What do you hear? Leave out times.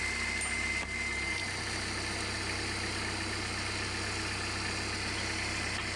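Homemade tractor engine running steadily, driving the hydraulics of a log splitter, its tone shifting a few times as the ram loads up. A high whine comes and goes, and wood cracks now and then as logs are split.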